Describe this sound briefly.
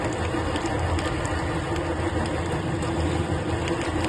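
Stainless-steel electric meat grinder running steadily under load, its motor giving a continuous hum as raw meat is forced through the grinding plate.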